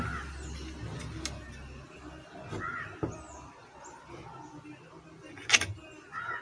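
Small aluminium trigger parts of a homemade crossbow clicking and tapping as they are worked by hand into the slot of the wooden stock: scattered sharp clicks, coming closer together near the end, where the loudest one falls.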